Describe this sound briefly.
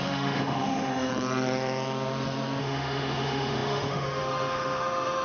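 Two-stroke Zenoah 26cc petrol engine of a radio-controlled racing boat running hard at speed, a steady high engine note.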